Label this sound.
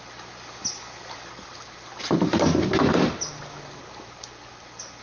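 knocks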